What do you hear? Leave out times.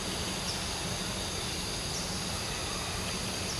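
Steady outdoor ambience of droning insects.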